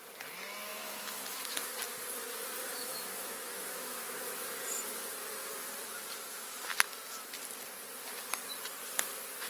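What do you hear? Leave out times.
Honeybees buzzing at a wooden hive entrance, with single bees flying close past in rising and falling hums over the colony's steady hum. A few sharp clicks or knocks cut through.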